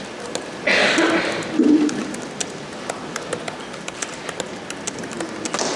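Footsteps on a stage floor, a steady string of light taps at a brisk walking pace, with a short bit of voice about a second in and a sharper tap near the end.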